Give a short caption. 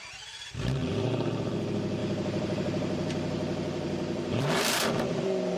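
Land Rover Defender 110's 5.0-litre supercharged V8 starting.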